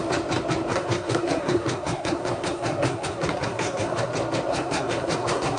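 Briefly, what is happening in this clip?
CNY E960 computerised embroidery machine stitching out a design, its needle running at a rapid, even rhythm of stitches.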